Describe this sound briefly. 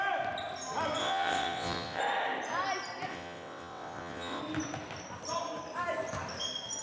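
Basketball game play in a large sports hall: a ball bouncing on the wooden court with sharp impacts throughout, under players' and bench voices calling out.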